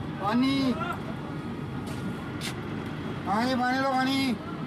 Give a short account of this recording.
Water salesman in a sleeper bus. Zoom H2n + Soundman OKM